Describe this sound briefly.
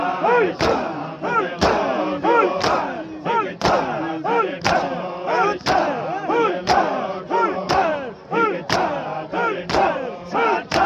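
Matam: a crowd of men chanting while beating their chests with their open hands.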